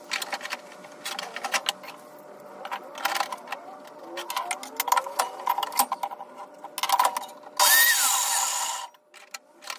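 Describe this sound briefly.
Workshop handling sounds: many small clicks, taps and metallic clinks of tools and hardware being picked up and set down.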